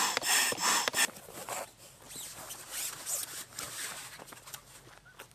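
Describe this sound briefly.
A rubber floor mat being dragged and rubbed against an inflatable boat's tubes.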